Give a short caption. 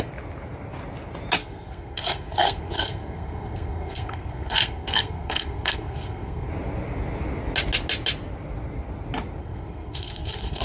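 Stone pestle pounding and grinding ingredients in a stone mortar: irregular sharp knocks of stone on stone, sometimes in quick runs, with crushing and scraping between strikes.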